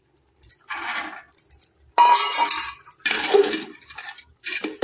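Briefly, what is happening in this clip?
Metal ladle scraping and knocking against the inside of an aluminium cooking pot (handi) while stirring and mashing a simmering vegetable curry, in a series of irregular strokes.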